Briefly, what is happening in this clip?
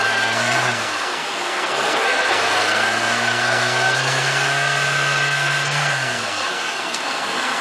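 1995 Nissan Sentra's four-cylinder twin-cam 16-valve engine revved by hand at the throttle: several quick blips.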